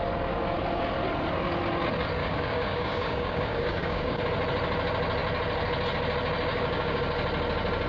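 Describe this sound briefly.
Truck engine running steadily to drive the hydraulics of a truck-mounted knuckle-boom crane at work.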